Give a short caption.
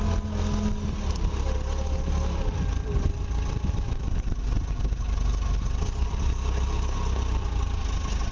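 Volvo BM 4200 wheel loader's diesel engine running, its speed rising and falling a few times while the loader drives and lifts its bucket.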